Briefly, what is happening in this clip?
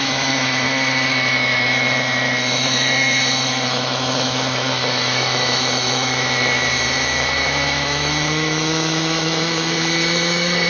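Radio-controlled tandem-rotor Chinook model helicopter running on the ground, its motor and rotors making a steady high whine.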